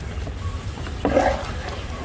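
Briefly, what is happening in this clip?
A wooden ladle knocking and scraping against a metal pan and glass jars while jam is spooned out: a few separate light knocks.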